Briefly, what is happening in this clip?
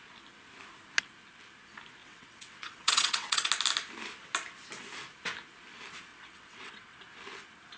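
Handling and eating snacks: scattered small clicks and rustles of packaging.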